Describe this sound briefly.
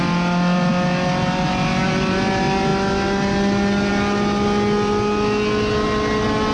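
1991 Honda Civic EF hatchback's D16 four-cylinder engine at racing speed, heard from inside the stripped cabin, its pitch climbing slowly under power.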